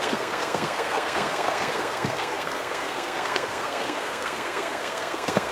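Shallow river flowing: a faint, steady rush of water over gravel, with a few soft ticks.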